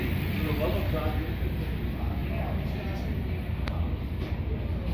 Soundscapes > Urban
Ambient late night street sounds, New Orleans
Ambient sounds from a French Quarter street afterr dark, includes a mule-drawn carriage passing
ambient, City, field-recording, New-Orleans, Public, Street-sounds